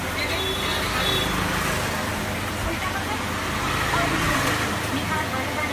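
Steady low rumble of road traffic, with people talking in the background.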